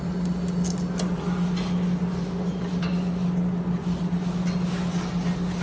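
Benchtop wire harness taping machine with a steady low hum, and scattered light clicks and rattles as the wire harness is handled at its taping head.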